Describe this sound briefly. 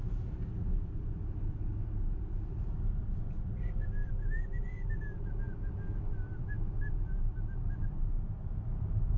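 Steady road and tyre rumble inside the cabin of a Tesla Model X 100D electric SUV as it gathers speed, with a faint whine rising in pitch.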